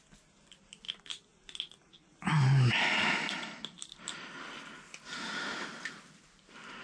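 Close handling noises from fingers working a small ice-fishing jig: scattered small clicks and crinkles, with one louder rustle about two and a half seconds in and softer rustling later.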